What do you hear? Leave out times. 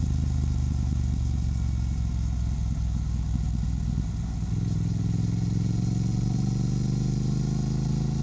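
Triumph Speed Twin's parallel-twin engine and exhaust on the move, heard close to the silencer.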